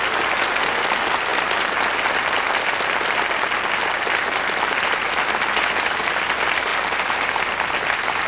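Studio audience applauding, a steady, sustained round of clapping.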